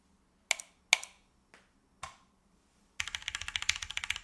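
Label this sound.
mechanical keyboard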